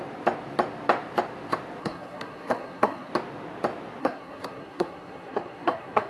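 Wooden pestle pounding toasted cumin and coriander seeds in a wooden mortar, a steady knock about three times a second as the seeds are ground toward a powder.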